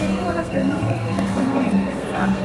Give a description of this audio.
Ambientes Sonoros en los Mercados Campesinos que tienen lugar cada quince días en el polideportivo del barrio La Esperanza séptima etapa.